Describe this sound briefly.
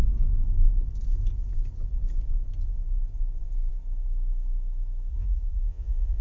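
Low, steady rumble of a car driving slowly, with engine and road noise heard from inside the cabin.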